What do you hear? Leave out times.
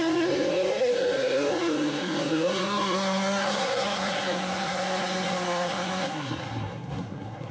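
Open gas 4x4 pulling truck's engine at full throttle under sled load.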